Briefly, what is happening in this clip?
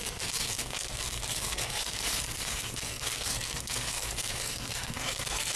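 Small bag of potato chips squeezed and crushed by hand: the bag crinkling and the chips crunching into crumbs in a steady run of crackles.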